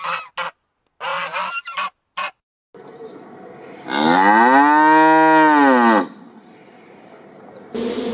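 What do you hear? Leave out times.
A run of animal sounds. First a few short duck quacks.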